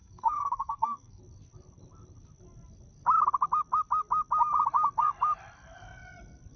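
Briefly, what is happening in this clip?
Zebra dove (perkutut) cooing.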